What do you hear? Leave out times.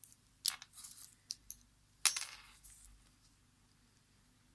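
Small hand tools clicking and scraping against the plastic housing and parts of a Microsoft LifeCam Cinema webcam as it is taken apart. Scattered sharp clicks.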